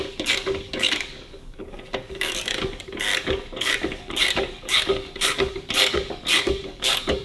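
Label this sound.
ratchet spanner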